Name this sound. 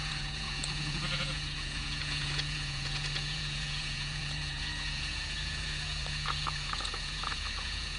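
sheep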